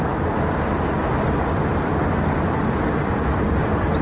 Nightingale voice audible through traffic noise reflects on scene composed of concrete buildings sorrounding sports field. Recorded from 9th floor. Recorder Olympus LS11.